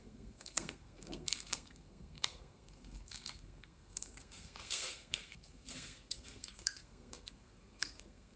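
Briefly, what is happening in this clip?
Scattered small crunches and crinkles.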